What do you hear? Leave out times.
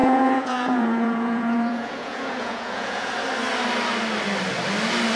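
Škoda Felicia hill-climb race car engine at full throttle.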